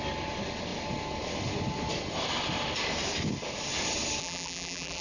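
Electric subway train running with a steady rumble, with two sharp knocks about three seconds in and a rising hiss in the last second and a half.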